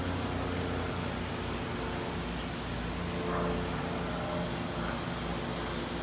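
Steady low mechanical hum with a few faint, short high chirps.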